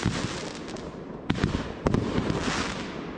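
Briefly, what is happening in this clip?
Fireworks display: a rapid barrage of shells and comets launching and bursting, with many sharp bangs over a dense crackling hiss.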